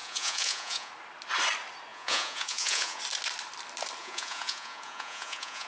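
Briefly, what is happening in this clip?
Clear plastic print sleeves and a stiff cardboard mailer being handled: crinkling and rustling in several bursts.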